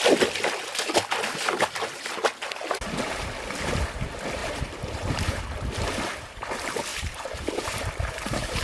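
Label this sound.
wading in water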